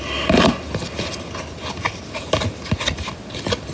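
Paper trading cards being handled: a short rustle about half a second in, then a few light ticks and taps as the cards are moved.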